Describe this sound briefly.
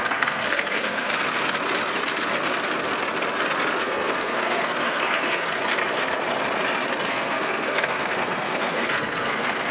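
A boat towed across the ground behind a truck: a loud, steady rushing and rattling with no pauses, and light ticks scattered through it.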